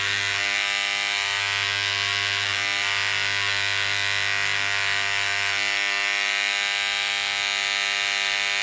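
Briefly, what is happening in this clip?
Small electric tool buzzing steadily while a turquoise stone is set into its bezel.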